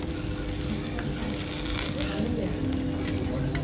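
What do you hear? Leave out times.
Vegetable slices sizzling steadily on a hot steel teppanyaki griddle, with a few light clicks of metal spatulas against the plate.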